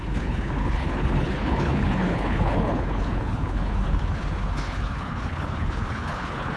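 Steady rumble of distant road traffic, with no distinct events standing out.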